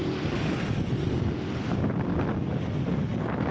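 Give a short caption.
Small motorcycle engines running on the move, with road noise and wind buffeting the microphone.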